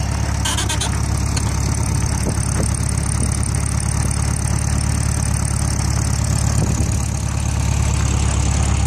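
1973 VW Beetle's air-cooled flat-four engine idling steadily, with a brief click about half a second in.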